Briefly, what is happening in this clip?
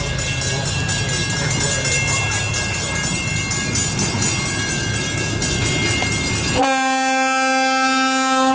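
Diesel locomotive's multi-chime air horn blowing for a grade crossing.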